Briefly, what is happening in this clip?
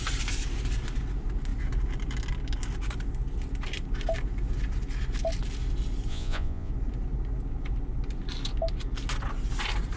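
Plastic backing film being peeled off a screen protector and the film being handled and laid onto a car's touchscreen: light crinkling, scrapes and small taps. Under it runs the steady low hum of the idling engine and cabin heater, and a few faint short pips sound now and then.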